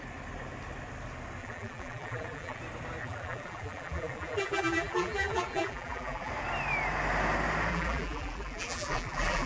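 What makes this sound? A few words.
truck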